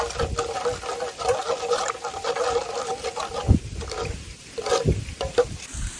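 Metal ladle stirring a steel pot of dipping sauce thick with chopped garlic and chili, with small clinks and scrapes against the pot. A couple of low thumps come about three and a half and four and a half seconds in.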